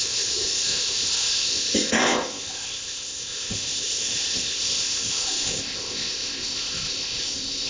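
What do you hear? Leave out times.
Garlic sizzling in oil and melting butter in a small saucepan: a steady hiss.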